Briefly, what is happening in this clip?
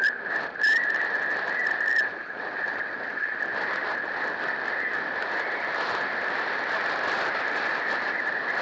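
A mountain bike rattling down a gravel trail, with tyre and wind noise and scattered clacks over bumps.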